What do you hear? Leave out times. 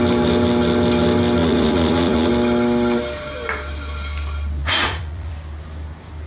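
Electric pottery wheel motor humming steadily as it spins, with the light rattle of a flexible chattering tool scraping texture into the leather-hard clay.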